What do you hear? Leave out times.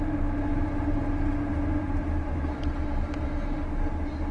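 Steady car road noise and engine hum heard from inside the cabin at cruising speed: a deep rumble with a steady drone above it.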